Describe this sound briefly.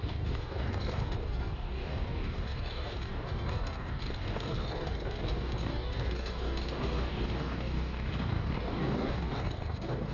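Small motorcycle ridden at road speed, its engine and the wind on the microphone making a steady low rumble.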